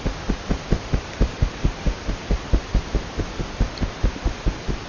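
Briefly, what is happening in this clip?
Fingertips tapping rapidly on the side of the body under the arm (the EFT underarm point) through clothing.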